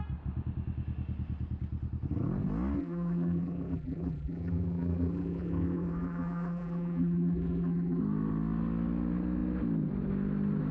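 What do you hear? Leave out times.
Motorcycle engines running under the rider, rising and falling in pitch several times as they rev up and ease off.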